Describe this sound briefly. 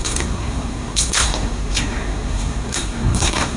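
Short, crisp clicks and crinkles of a printed sticker label being peeled off its backing and pressed onto a folder: about a dozen sounds spaced irregularly.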